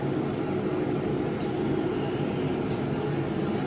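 A steady low hum with a faint rushing noise, and a few light rustles or ticks over it.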